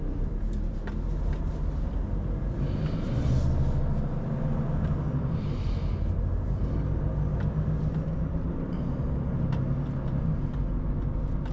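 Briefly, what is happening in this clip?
Volvo FH540 truck's 13-litre straight-six diesel running steadily on the road, a low engine drone with scattered light clicks and knocks.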